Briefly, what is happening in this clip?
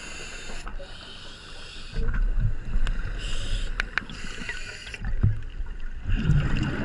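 Scuba regulator breathing underwater, heard through a GoPro's waterproof housing.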